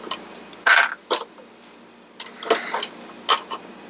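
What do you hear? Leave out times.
Irregular small clicks and taps with a few brief scrapes: small metal and plastic parts being handled and fitted into the centre hub of a plastic carousel base.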